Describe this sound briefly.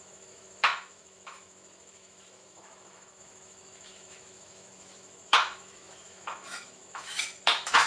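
Kitchen knife chopping green bell pepper on a wooden cutting board.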